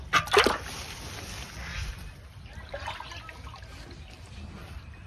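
Shallow muddy water splashing and sloshing as hands work in it while catching a fish by hand, with two loud, sharp splashes about half a second in.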